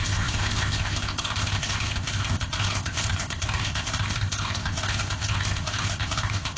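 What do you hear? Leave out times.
Chevrolet C10 pickup's 350 small-block V8 idling through its exhaust.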